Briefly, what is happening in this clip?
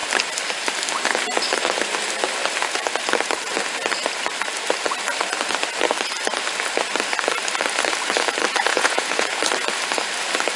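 Steady rain falling on wet pavement and puddles, a continuous hiss full of small drop patters.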